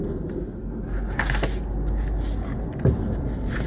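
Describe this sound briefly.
Paperback book being handled: pages rustling as they are flipped through by hand.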